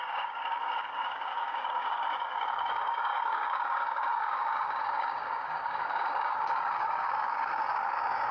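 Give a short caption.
Class 40 diesel sound from a Legomanbiffo DCC sound decoder, played through a pair of 27mm speakers in a Bachmann model locomotive: the English Electric engine running under power with its turbocharger whistle, a whine that rises slowly in pitch.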